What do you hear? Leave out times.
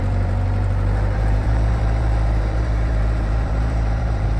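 Ford 555C backhoe loader's diesel engine idling.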